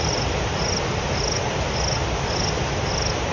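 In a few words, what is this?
cricket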